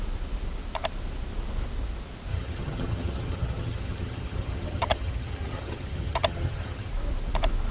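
Computer mouse button clicks: four separate sharp clicks, each a quick double tick of press and release, a few seconds apart, over a faint steady low hum.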